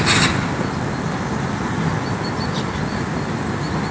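Two short, harsh crow calls in quick succession at the very start, then a few faint, high chirps from small birds over near silence.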